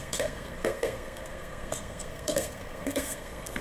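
A utensil scraping and tapping against a stainless steel mixing bowl as thick eggplant purée is scooped out onto a plate, with several irregular sharp taps.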